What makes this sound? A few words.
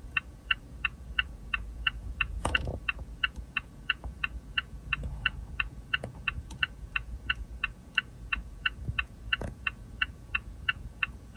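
car blinker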